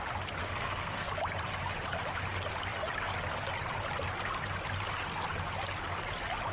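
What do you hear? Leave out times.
Small woodland creek flowing and trickling: a steady rush of running water with fine splashing ticks, over a faint low hum.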